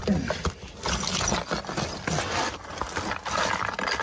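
Scraping, rustling and irregular knocks of a rescuer crawling through a narrow tunnel in collapsed concrete rubble, with clothing and gear brushing and bumping against the debris.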